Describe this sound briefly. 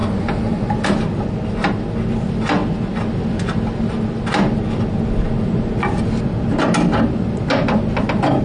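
Spanners clicking and scraping against a brass compression fitting as it is tightened onto a copper fuel line.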